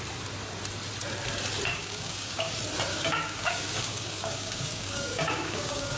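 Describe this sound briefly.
Diced carrot and onion sizzling in hot oil in a kadai, sautéing, while a wooden spatula stirs them with scattered sharp knocks and scrapes against the pan.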